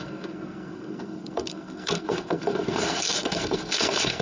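Cardboard collection box being handled and opened: a quiet moment, then scattered taps and knocks of the box, with a brief scraping rustle of cardboard about three seconds in.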